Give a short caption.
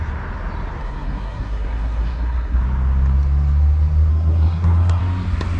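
A motor vehicle's engine running close by, growing steadily louder, with a low rumble and a steady engine tone.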